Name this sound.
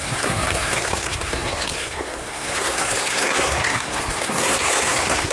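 waves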